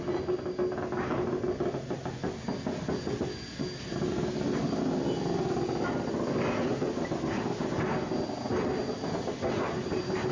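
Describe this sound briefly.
Queensland Rail C16 class steam locomotive C16 106 standing in steam: a steady hiss of steam with a steady hum underneath, and irregular clanks and knocks throughout.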